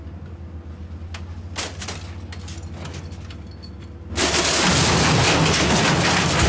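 A steady low engine hum with scattered clicks. About four seconds in, a loud, sudden, continuous crashing and crunching of metal begins: a cast-iron Linotype typesetting machine being smashed apart for scrap.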